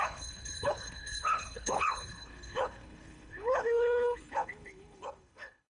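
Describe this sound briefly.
Dog barking and yipping in short calls.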